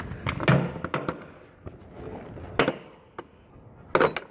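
Metal clanks and clicks from the latch and handle of a box truck's roll-up rear door being worked and shut: a few sharp knocks at the start, one in the middle and a quick cluster near the end.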